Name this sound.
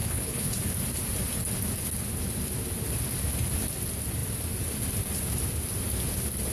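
thunderstorm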